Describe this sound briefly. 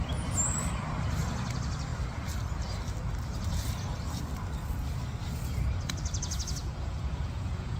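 Outdoor background: a steady low rumble.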